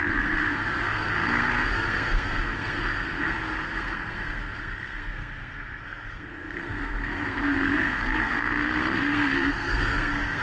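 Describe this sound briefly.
A motocross bike engine, heard up close from onboard the bike, revs up and eases off over and over as it is ridden around a dirt track.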